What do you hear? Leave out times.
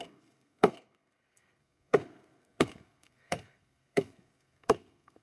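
Batoning with a KA-BAR BK7 knife: a wooden baton knocks on the knife's spine to drive it through a log and split it. About eight sharp knocks come at uneven intervals.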